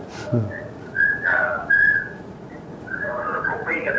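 Two short, high whistle-like tones, one about a second in and one about two seconds in, with a snatch of speaking voice between them; speech resumes near the end.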